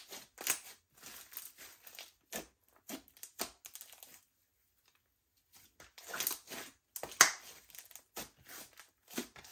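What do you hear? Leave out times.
Slime being squished and kneaded by hand.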